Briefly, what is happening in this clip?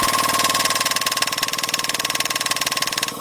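A power tool runs steadily with a high whine.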